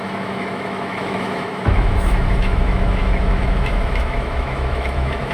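A steady low hum, joined suddenly about one and a half seconds in by the deep rumble of an engine running nearby, which carries on.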